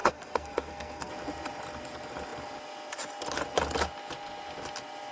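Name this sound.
transmission parts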